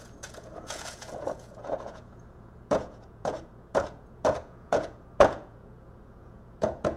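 Small metal pins and circuit-board scraps rattling as they are poured through a plastic funnel into a glass jar. Then a series of sharp knocks as the container is tapped to shake the last bits out: six knocks about half a second apart, then a quicker run of about six near the end.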